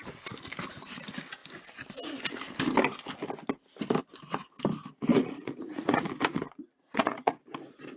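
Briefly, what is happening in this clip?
Packing tape tearing and a cardboard shipping case being ripped open, with cardboard rustling and the sealed boxes inside scraping and knocking as they are taken out and set down.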